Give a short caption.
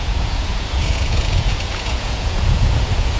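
Wind moving through the leaves of hardwood trees, a steady rustling hiss.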